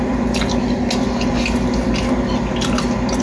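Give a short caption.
A man chewing a mouthful of burger, with scattered small mouth clicks over a steady low hum.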